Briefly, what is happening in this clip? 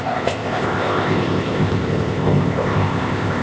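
JR Hokkaido KiHa 40 diesel railcar running, heard through an open window: a steady rumble of the diesel engine and wheels on the rails.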